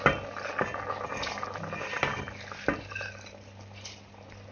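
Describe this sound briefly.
Wooden spatula knocking and scraping against a terracotta bowl as basmati rice is pushed off into a pot of boiling water, with wet plops and splashes of the rice landing.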